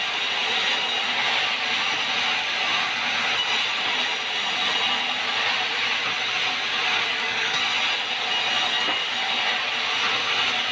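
Large sawmill band saw running and ripping a wooden beam lengthwise into boards, a loud steady sawing noise.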